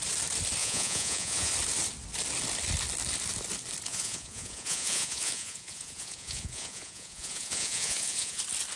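Dry leaf litter and forest floor rustling and crackling as small porcini mushrooms are worked loose and pulled out by hand, with many crisp crackles.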